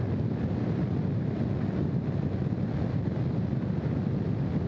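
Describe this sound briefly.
Honda VFR750's V4 engine running at a steady cruising speed, heavily mixed with wind rushing over the microphone.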